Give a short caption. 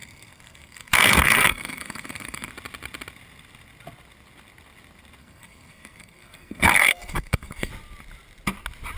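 Ice cubes clattering and crunching in a plastic cooler as beer cans are pushed down among them.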